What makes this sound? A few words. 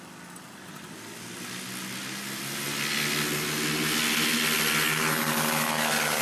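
paramotor engine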